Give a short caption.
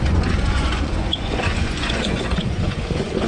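Riding noise from an electric mountain bike on a sandy dirt trail: wind buffeting the microphone and the tyres rumbling over the ground, with scattered clicks and rattles from the bike jolting over the trail.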